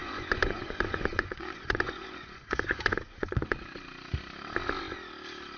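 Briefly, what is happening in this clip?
Off-road motorcycle engine running and revving up and down as the bike picks its way along a rough trail, with frequent sharp knocks, scrapes and rattles as the bike jolts over rocks and ruts.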